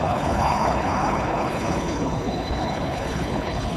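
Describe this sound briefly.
Taipei MRT Circular Line train running on the curved elevated track.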